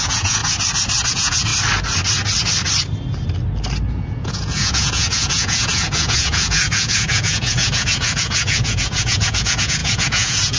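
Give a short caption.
Sandpaper rubbed by hand in quick back-and-forth strokes over the braking face of a freshly refaced cast-iron brake rotor, scuffing its smooth machined finish so the brake pads grip better. The strokes stop briefly a few times.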